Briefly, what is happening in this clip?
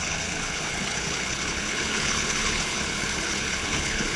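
Kart engines running at racing speed, heard from the driver's seat of one kart. The engine pitch rises and falls with the throttle through the corners, over a steady wash of engine and tyre noise.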